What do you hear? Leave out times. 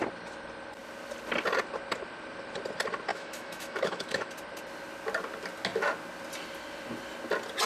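Flush cutters snipping the trimmed resistor leads off a circuit board, a dozen or so sharp snips at irregular intervals, with light clinks of the cut wire leads being gathered.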